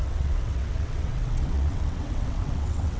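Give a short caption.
Road traffic rumbling nearby.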